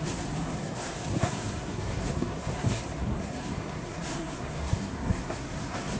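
Footsteps crunching on packed snow over a steady low hum of city background noise.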